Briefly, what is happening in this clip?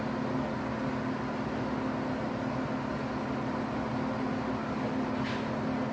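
A steady mechanical hum with one strong low droning tone, unchanging throughout.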